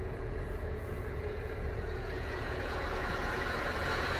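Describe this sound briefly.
Lorry engine running steadily with road noise, its pitch drifting up and down a little as the truck is driven.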